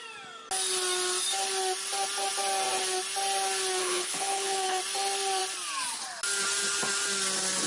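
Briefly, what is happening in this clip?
Woodworking power tools in turn.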